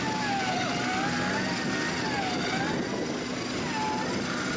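Off-road 4x4 engine revving, its pitch rising and falling several times over a steady low engine hum, cut off abruptly near the end.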